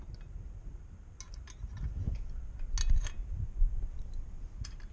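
Light metal clicks and clinks from a Gorilla steel utility cart's pull handle being moved by hand, a few separate clicks about one and a half seconds in, around three seconds and near five seconds.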